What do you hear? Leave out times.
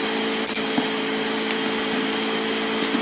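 Computer mouse button clicks.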